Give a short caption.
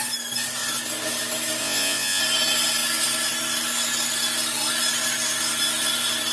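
Grizzly 14-inch bandsaw running with a steady hum while its blade cuts a curved spoon-blank outline through a wooden board.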